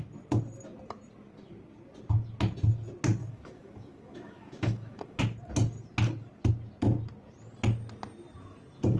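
Green olives being cracked one at a time with a mortar pestle on a plastic sheet: a run of sharp knocks, each with a dull thud, irregular at about two a second.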